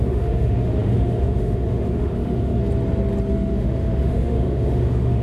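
Mining haul truck's diesel engine and drivetrain heard from inside the cab while driving: a steady low rumble with a constant whine held on top.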